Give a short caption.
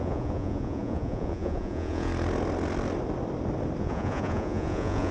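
Motorcycle engine heard from on board while riding.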